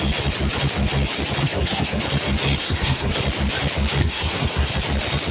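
An engine idling with a steady rapid thudding, about eight beats a second, over crowd and street noise.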